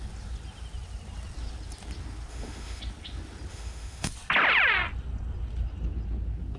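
Slingshot shot: the drawn rubber bands are released with a sharp snap about two-thirds of the way in, followed at once by a loud half-second whizzing tone that falls in pitch as the shot flies off. A low rumble of wind and handling noise runs underneath.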